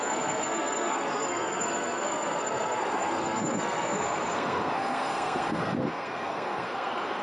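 Steady outdoor city background noise: an even rushing hiss of distant traffic and air. A thin high steady whine runs through it and stops a little past halfway.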